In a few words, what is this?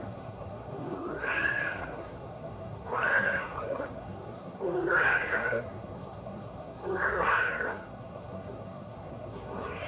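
cat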